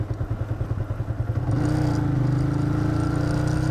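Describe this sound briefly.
Yamaha FZ150i motorcycle's single-cylinder four-stroke engine under way. Its note climbs steadily several times as the bike pulls through the gears, with drops between the climbs.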